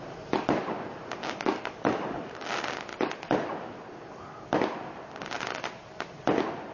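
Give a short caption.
Fireworks display.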